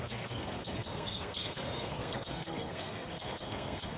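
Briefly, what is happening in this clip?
Golden-headed cisticola calling.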